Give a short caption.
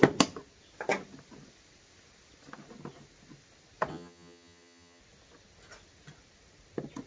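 Irregular small clicks, taps and knocks of a hand tool working at the seat-sensor fitting in a riding mower's plastic fender.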